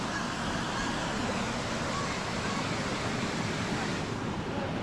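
Shallow, fast river rushing over rocks and rapids: a steady, even wash of water noise.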